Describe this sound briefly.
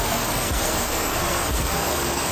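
Water cascading over the rim of a tiered fountain basin into the pool below: a steady, loud splashing rush.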